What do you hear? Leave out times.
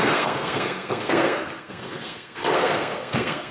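Wooden drawers being yanked open and shut and rummaged through.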